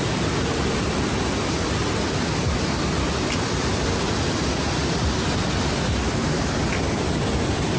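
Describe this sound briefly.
The Rhine Falls, a broad, high-volume river waterfall, heard close up: a loud, steady rush of plunging water with deep rumble and hiss together.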